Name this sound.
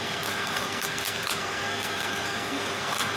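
Rubik's cube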